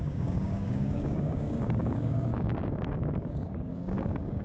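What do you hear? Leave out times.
Folkrace cars' engines running hard around a dirt track, among them an Opel Corsa B, with the engine notes rising and falling as the drivers accelerate and lift. Wind is buffeting the microphone.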